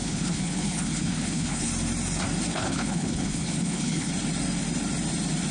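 JCB 3DX backhoe loader's diesel engine running steadily while the backhoe digs, with two short knocks about halfway through.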